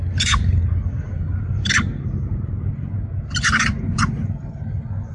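A young macaque giving short, shrill squeals while an adult pins it to the ground, spaced a second or so apart with a quick run of them near the end.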